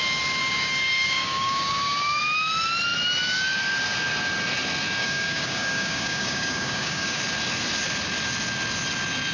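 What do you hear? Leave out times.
An Airbus A320-232's IAE V2500 turbofan engines spool up to takeoff thrust.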